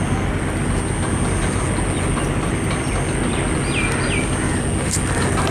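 Electric multiple unit local train standing at a platform: a steady hum and hiss with a thin, high, constant whine. Two short falling bird chirps come about four seconds in, and a sharp click comes near the end.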